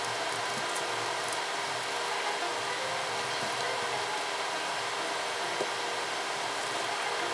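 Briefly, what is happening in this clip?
Steady, even hiss of background noise, with a faint click or two.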